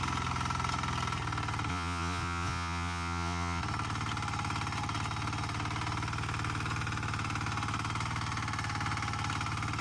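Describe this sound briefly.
Weima walk-behind tractor's single-cylinder engine running steadily under load as it pulls a homemade potato digger through the soil.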